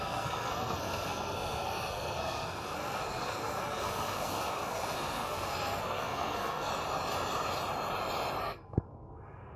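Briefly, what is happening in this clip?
Blow torch flame hissing steadily while it burns oil and carbon out of a clogged two-stroke spark arrestor screen.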